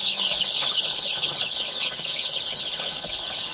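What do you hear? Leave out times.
A brooder full of young chicks peeping continuously, many high calls overlapping in a dense chorus.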